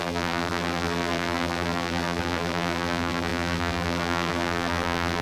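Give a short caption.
Steady rushing background noise with no distinct events.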